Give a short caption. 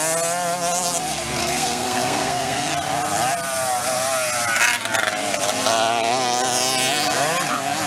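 Several small two-stroke dirt bike engines, Pionier-class racing motorcycles, revving hard as they pass. Their overlapping engine notes rise and fall as the riders open and shut the throttle.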